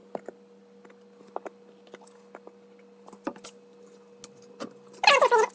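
Scattered light clicks and taps of wood being handled as a thin walnut spline is worked into a glued miter slot, over a steady low electrical hum. Near the end comes a louder squeaky sound, falling in pitch, about half a second long.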